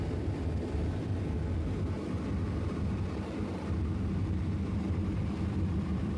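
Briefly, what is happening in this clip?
Boeing B-17 Flying Fortress in level flight, heard from inside the top gunner turret: its four Wright R-1820 Cyclone nine-cylinder radial engines and propellers droning loudly and steadily in a deep, even hum.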